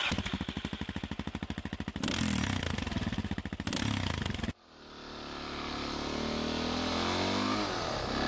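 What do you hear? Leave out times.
Motorcycle engine.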